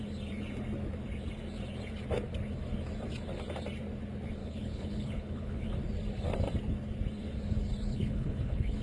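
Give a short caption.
Outboard motor running steadily with a low hum, with a few brief knocks.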